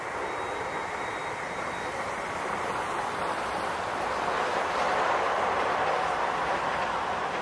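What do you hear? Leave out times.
Miniature 7¼-inch gauge steam locomotive hissing steam while standing at the platform.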